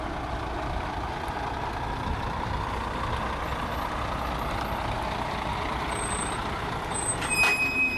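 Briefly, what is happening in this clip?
Heavy truck diesel engines running as a Volvo FH12 tractor-trailer drives past and manoeuvres, the engine note slowly rising and falling.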